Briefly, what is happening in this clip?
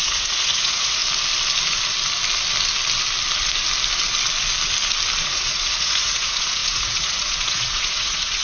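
Chopped onion sizzling steadily in hot ghee with cumin seeds in a stainless steel kadai, at the onion-frying stage of a tempering.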